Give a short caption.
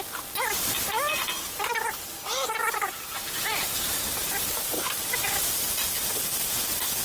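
Napa cabbage sizzling as it is stir-fried in a hot wok with a spatula.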